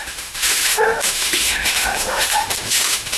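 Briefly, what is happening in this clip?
Plastic bag and bubble wrap crinkling and tearing as a hand unwraps a packaged circuit board, with irregular crackles throughout.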